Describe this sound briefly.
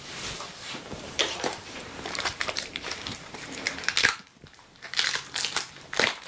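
Stiff plastic blister packaging of new titanium drill bits being cut open with scissors and pulled apart: irregular crackling, crinkling and snipping.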